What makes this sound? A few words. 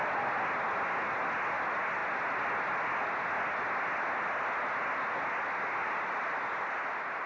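applause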